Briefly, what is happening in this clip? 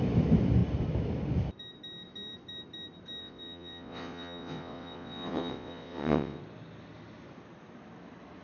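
Euskotren UT900 narrow-gauge electric multiple unit approaching and passing close below.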